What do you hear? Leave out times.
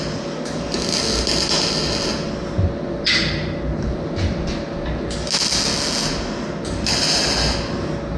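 Electric arc welding on a steel frame.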